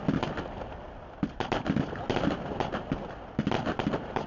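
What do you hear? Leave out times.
Fireworks display: aerial shells bursting overhead in a rapid, near-continuous run of bangs and crackles, with a few brief lulls.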